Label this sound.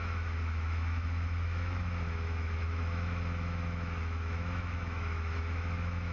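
airplane engine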